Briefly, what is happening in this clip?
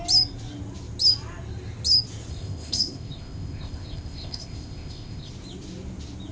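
Nestling songbirds begging while being fed.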